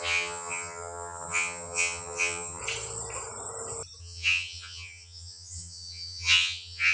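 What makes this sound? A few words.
insects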